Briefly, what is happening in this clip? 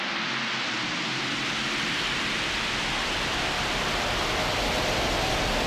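Hip-hop track intro: a rushing noise sweep that slowly swells, growing louder and brighter.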